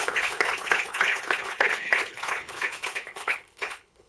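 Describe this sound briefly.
Small audience applauding.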